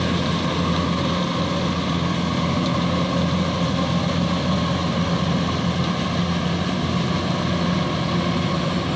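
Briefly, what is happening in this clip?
Kubota DC-105X combine harvester's diesel engine running steadily under load while it harvests rice.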